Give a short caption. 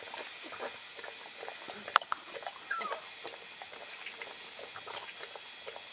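Young puppy whining and squeaking in short, high, wavering calls, several times over.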